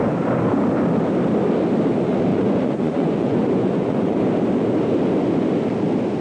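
Strong wind blowing: a steady rushing noise that fades out near the end.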